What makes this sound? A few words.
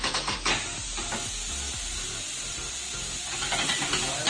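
frying vegetables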